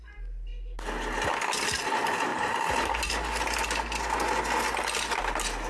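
Ice cubes from a refrigerator-door ice dispenser clattering into a tall glass. The clatter starts about half a second in and goes on as a continuous rattle of many small hard impacts as the glass fills.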